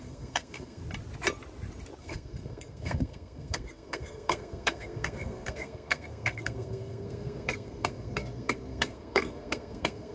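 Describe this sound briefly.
Hand hammer knocking out soft old mortar from the joints of a brick wall.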